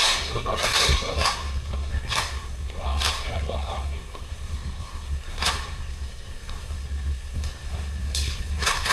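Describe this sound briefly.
A handful of sharp single cracks from airsoft guns, spread irregularly, with faint far-off shouting voices, over a steady low rumble.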